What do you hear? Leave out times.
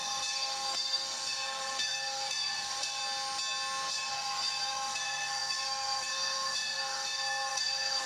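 Steam locomotive letting off steam.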